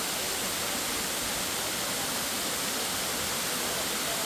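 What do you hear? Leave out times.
Waterfall pouring into a stream: a steady, unbroken rush of falling water.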